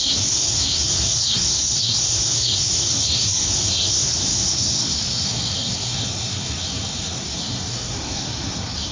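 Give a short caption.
A chorus of insects calling in the trees.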